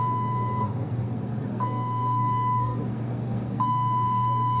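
IV infusion pump alarm: three steady, one-second beeps at one pitch, starting about two seconds apart. The alarm signals a downstream occlusion in the line.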